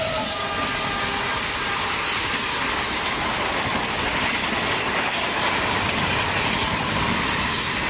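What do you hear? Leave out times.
Indian Railways express train running through at high speed: a steady rush of wheel-on-rail noise with clickety-clack from the coaches.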